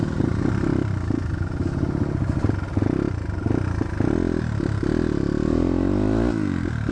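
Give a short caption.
Crossfire RM250 dirt bike engine running while being ridden.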